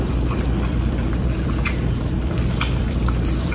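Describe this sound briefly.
Close-up eating sounds of glass noodles.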